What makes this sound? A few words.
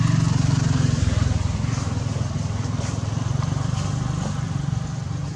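motor vehicle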